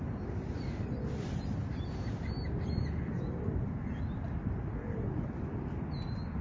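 Water birds on the harbour shore calling: a low rising-and-falling call repeated five times, about every second and a half, with a few faint higher chirps, over a steady low rumble.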